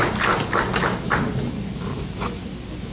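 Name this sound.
applause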